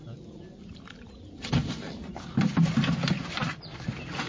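Hands splashing and sloshing in shallow muddy pond water while groping for fish: a run of splashes starting a little under two seconds in, loudest just past the middle and then dying away.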